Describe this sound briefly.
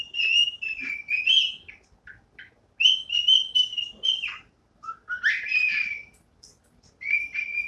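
Cockatiel singing.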